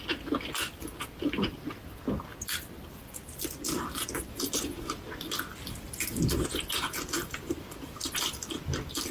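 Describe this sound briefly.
Close-miked chewing of skewered fried meat: irregular wet mouth clicks and smacks as the food is chewed.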